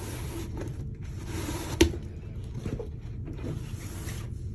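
A rolled diamond-painting canvas being slid out of its non-woven, shopping-bag-material sleeve: soft rustling and scraping of the fabric and rolled canvas, with one sharp tap about two seconds in.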